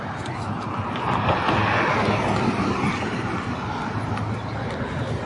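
Steady rushing outdoor noise that swells about two seconds in and then eases, with a low hum underneath.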